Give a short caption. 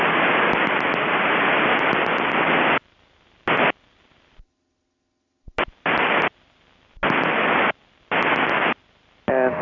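Cessna 172 engine and propeller noise heard through the headset intercom as a steady hiss.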